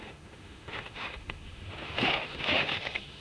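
Carded Hot Wheels blister packs clacking and rustling against each other as they are flipped through by hand in a cardboard box: a run of short plastic-and-card clicks, loudest in a pair about two seconds in.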